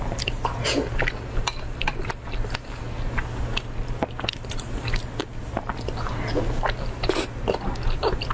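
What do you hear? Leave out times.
Close-miked chewing and wet mouth sounds from eating soft raw salmon sashimi rolls, with many small irregular clicks. A steady low hum runs underneath.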